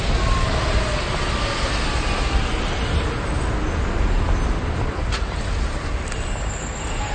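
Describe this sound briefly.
Street traffic ambience: a steady low rumble of cars on a town street.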